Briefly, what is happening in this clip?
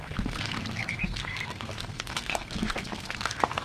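White domestic ducklings dabbling in muddy shallow water, their bills making rapid wet clicks and slurps.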